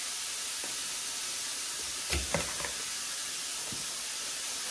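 Burger patty sizzling in a hot skillet, a steady hiss. A few short knocks about two and a half seconds in.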